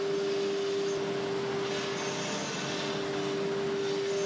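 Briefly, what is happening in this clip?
ATC nesting CNC router running its spindle at a steady whine with two close pitches while it routes grooves in an MDF sheet.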